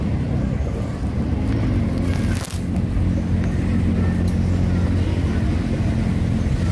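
Steady low engine hum, like a motor vehicle running nearby, with one sharp click about two and a half seconds in.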